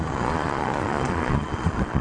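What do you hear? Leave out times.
Double Fairlie steam locomotive Merddin Emrys working slowly, with slow, uneven exhaust chuffs over hissing steam from the open cylinder drain cocks.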